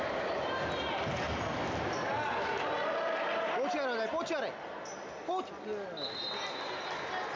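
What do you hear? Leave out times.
Futsal ball being kicked and bouncing on a hard indoor court, with players and spectators shouting, echoing in a large sports hall.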